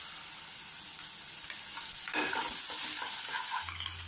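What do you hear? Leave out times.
Water-soaked spice paste frying in hot oil in a kadhai: a steady sizzle and splutter, with a steel slotted spoon scraping and clinking in the pan.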